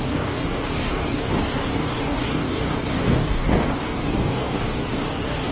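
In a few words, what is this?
wind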